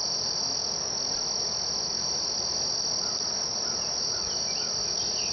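Steady insect chorus of crickets, a continuous high-pitched drone with a few faint short chirps near the end.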